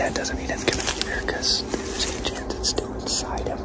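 A man whispering, too low for the words to come through, with a few short sharp clicks among it.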